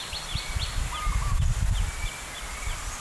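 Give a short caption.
Several birds calling.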